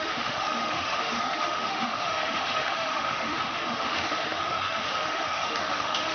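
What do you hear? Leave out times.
Chicken pieces deep-frying in a wok of hot oil: the oil bubbles and sizzles steadily, with faint scattered crackles and a steady high hum underneath.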